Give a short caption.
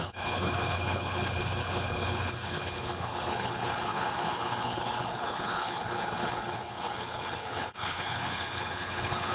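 Table saw running with its blade tilted to 7.5 degrees, making repeated, deeper bevel cuts along the edge of a laminated wooden caster mounting board: a steady blade-and-motor whine.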